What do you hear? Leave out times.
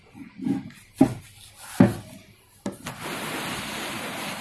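Writing by hand during a lesson: short scratchy strokes and a couple of sharp taps.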